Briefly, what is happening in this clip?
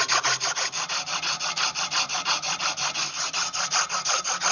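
A strip of sandpaper pulled rapidly back and forth around the steel shaft of an old open-ended wrench, a quick, even rasping rub as the rust is polished off.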